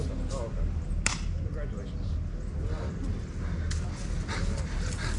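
Outdoor beach ambience: a steady low rumble of wind on the microphone under faint, distant voices, with a sharp click about a second in.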